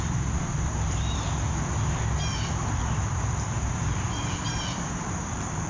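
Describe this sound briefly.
Outdoor late-summer insect chorus: a steady high-pitched drone of crickets.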